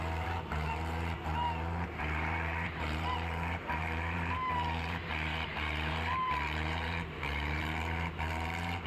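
Diesel farm tractor engine running hard and labouring under a heavy pulling load, a loud steady drone throughout. A few short whistles from spectators sound over it.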